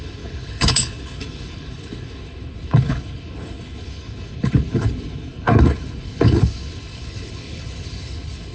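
A long-handled garden tool knocking and scraping, about six separate strokes at uneven spacing, the loudest a little past the middle.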